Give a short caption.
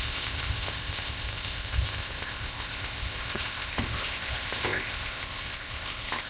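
Whole shrimp frying in melted butter with garlic and chili in a pan: a steady sizzle with a few scattered pops.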